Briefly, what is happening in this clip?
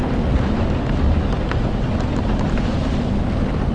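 Heavy rain on window glass with wind, heard from indoors: a steady hiss with scattered drop ticks over a low rumble.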